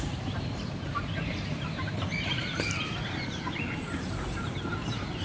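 Domestic hens clucking softly with scattered short calls as they feed on grain.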